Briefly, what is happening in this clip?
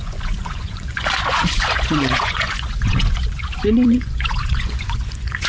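Hands and bare feet sloshing in shallow muddy water, with uneven splashes and wet slaps as mud is scooped up and dumped on the bank.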